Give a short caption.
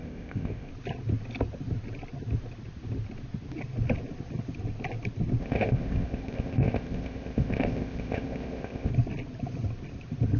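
Water rushing and slapping against the hull of a pedal kayak under way: a continuous rush broken by many sharp splashes.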